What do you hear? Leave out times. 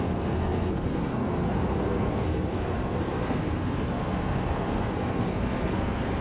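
Norfolk Southern intermodal freight train's cars, double-stack containers and trailers on flatcars, rolling steadily past, with the continuous noise of steel wheels on the rails.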